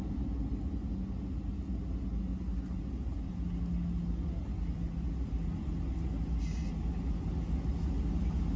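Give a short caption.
Cabin noise inside a Boeing 737-900 rolling down the runway after landing.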